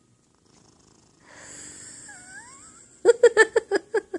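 Domestic cat vocalizing: a soft purring rumble with a faint rising squeak, then, about three seconds in, a loud pulsing purr of several beats a second, the cat's 'purrscendo'.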